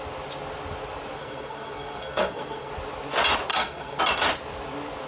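Glass pan lid clattering and clinking against a skillet as it is lifted off and set back down: one sharp clink, then a quick cluster of loud clatters around the middle.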